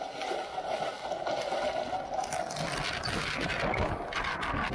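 Small waterfall pouring down a rock face, a steady rush of falling water. From about two and a half seconds in, the water splashes straight onto the camera as it goes under the falling stream, adding a rough, crackling spatter.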